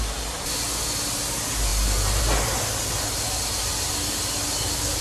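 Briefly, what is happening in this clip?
Outdoor ambience.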